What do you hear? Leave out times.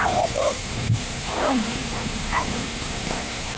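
A team of sled dogs yelping and howling.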